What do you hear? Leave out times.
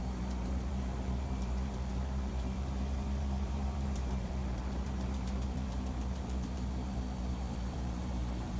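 Airboat's engine and propeller running steadily under way, a loud, unchanging engine note.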